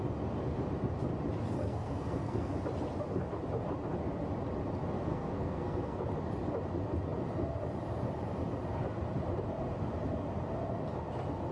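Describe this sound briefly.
Meitetsu 6800 series electric train running between stations, heard from inside the front car: a steady rumble of wheels on rail with occasional clicks over rail joints.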